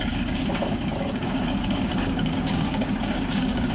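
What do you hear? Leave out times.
Stewartstown Railroad No. 9 'Mighty-Mo', a small diesel switcher locomotive, running under load as it pulls a passenger coach out.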